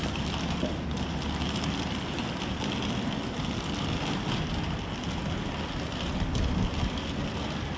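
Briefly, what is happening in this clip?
Steady city street ambience: a low hum of distant traffic with wind rumbling on the microphone.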